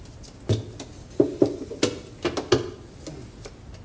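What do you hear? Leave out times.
Playing cards slapped, snapped and flicked against a wooden table as rhythmic percussion.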